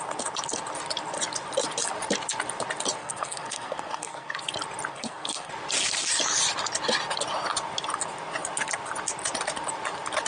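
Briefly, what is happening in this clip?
Close-miked eating by hand: rice and curry chewed with wet mouth clicks and smacks, in many short sharp sounds with a few louder ones.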